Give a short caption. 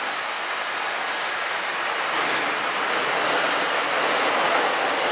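Electric train passing on the tracks.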